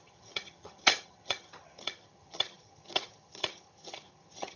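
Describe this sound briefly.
Kitchen knife chopping scallions on a cutting board.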